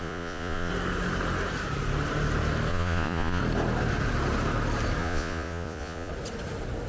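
A motor vehicle passing along the street: engine rumble and tyre noise grow to a peak about halfway through, then fade away.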